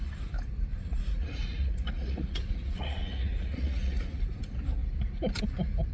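Close chewing and mouth noises from people eating sandwiches, with small clicks and plastic bottle handling, over a low steady rumble in a car cabin. A cluster of short smacking sounds comes about five seconds in, and a thump near the end.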